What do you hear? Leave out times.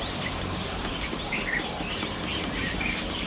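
Wild birds calling.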